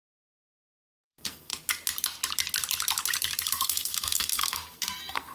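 Chopsticks beating eggs in a stainless steel bowl: fast, dense clicking of the chopstick tips against the metal, starting about one and a half seconds in. The last few strikes make the bowl ring briefly.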